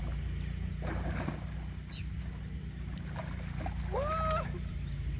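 A hooked catfish splashing and thrashing at the water's surface as it is brought in to be landed. A short rising vocal cry about four seconds in is the loudest sound.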